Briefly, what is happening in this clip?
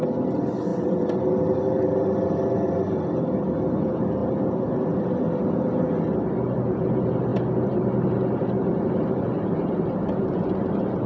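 Dump truck's diesel engine running low.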